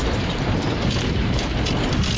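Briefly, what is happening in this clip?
A dog-drawn wheeled rig rolling fast over a rough dirt forest trail: a steady rumble with frequent rattling clicks from the rig.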